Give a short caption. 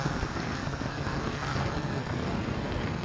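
Six motors and propellers of an S650 hexacopter whining steadily, heard from on board, with the pitch wavering as the throttle changes.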